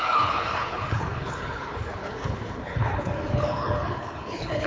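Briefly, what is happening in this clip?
A futsal ball being kicked and bouncing on a sports hall's wooden floor, with repeated sharp knocks among shouting voices of players and onlookers.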